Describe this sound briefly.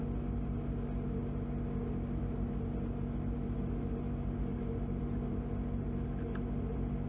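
A steady machine hum with several constant tones runs throughout.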